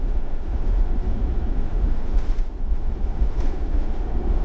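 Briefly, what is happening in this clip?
Camper van driving through a road tunnel: steady road and engine rumble with tyre noise, heaviest in the low end.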